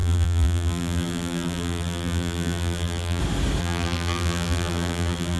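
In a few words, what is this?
bus engine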